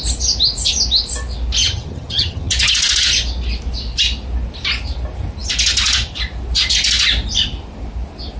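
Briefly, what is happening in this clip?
Many short, rapid chirps from small songbirds, sparrows and tits, feeding at seed feeders, with several loud bursts of wing flapping as birds fly in and out.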